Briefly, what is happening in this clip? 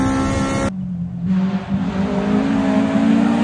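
Toyota AE86's 4A-GE four-cylinder engine revving hard through several gear changes as heard from the driver's seat, the pitch climbing and dropping sharply at each shift, with a lot of intake noise.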